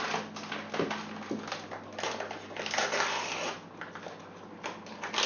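Paper packet of vanilla pudding powder being handled and torn open: crinkling and rustling in several bursts, with a quieter stretch about three and a half seconds in.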